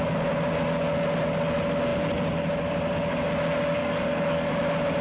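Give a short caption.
Fuel tanker truck's engine running steadily as it drives through flood water, over a constant rushing noise.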